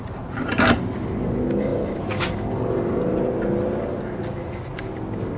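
A low, engine-like hum with several even pitches that swells over a second or two and slowly fades. A few light metal clicks in the first couple of seconds come from bolts and conduit straps being fitted together by hand in a bench vise.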